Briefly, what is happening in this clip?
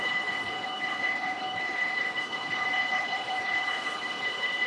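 Dutch level-crossing warning bells ringing rapidly, several bells at different pitches together, warning of an approaching train as the half-barriers come down.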